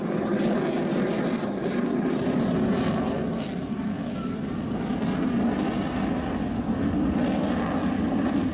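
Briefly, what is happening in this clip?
F-22 Raptor fighter jet's twin turbofan engines heard as loud, steady jet noise during a flying display.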